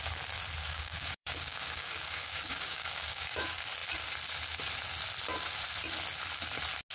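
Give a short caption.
Food sizzling steadily as it fries in a pan, with scattered light clicks.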